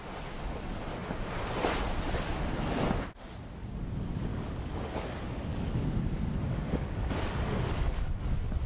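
Wind buffeting the microphone over the rush of water along a sailboat's hull under way, the wash swelling and fading as waves pass. The sound drops out abruptly for an instant about three seconds in.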